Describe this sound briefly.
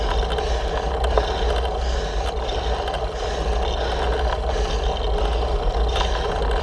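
Road bike climbing slowly, heard from a camera mounted on its handlebars: steady tyre-on-road noise with a low rumble and a fine rattle from the bars' vibration.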